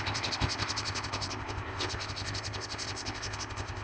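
A coin scratching the coating off a lottery scratch-off ticket on a wooden table, in quick rapid back-and-forth strokes.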